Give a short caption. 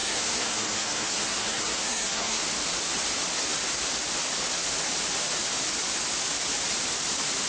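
Steady, loud rush of a mountain brook cascading over boulders and down a waterfall in a narrow rock gorge.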